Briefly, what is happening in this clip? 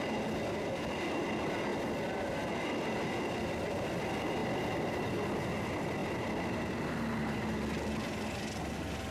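Diesel-hauled passenger train passing close by.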